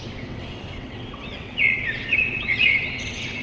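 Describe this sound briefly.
A songbird singing.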